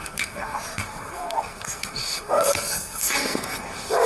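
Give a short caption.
A dog giving a string of short barks and yips.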